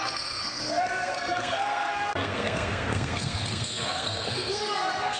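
Live sound of an indoor basketball game: a basketball bouncing on a hardwood gym floor, with players' voices echoing in the hall.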